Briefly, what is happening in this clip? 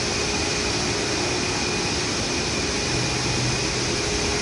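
Steady, even machine hiss with a faint constant hum running underneath, holding the same level throughout.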